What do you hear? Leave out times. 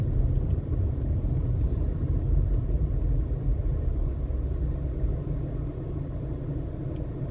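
Steady low rumble of a car's engine and tyres heard from inside the cabin while driving in traffic.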